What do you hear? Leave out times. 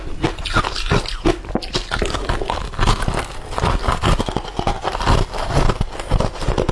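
Ice being bitten and chewed, a dense, continuous run of sharp crunches, with ice chunks shifting and scraping in a plastic tub as they are picked up.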